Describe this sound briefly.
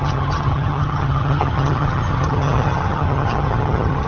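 Steady low hum and rumble of a car idling, heard through an open car door, with a few faint ticks.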